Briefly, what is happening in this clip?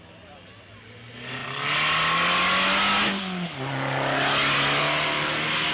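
Car engines revving on a small circuit, their pitch climbing as they accelerate and dropping off.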